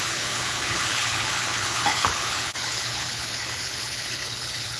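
Water poured into a hot pan of rice toasted in oil, hissing and sizzling as it hits the hot oil and turns to steam; the sizzle eases off slowly toward the end. A couple of light knocks about two seconds in.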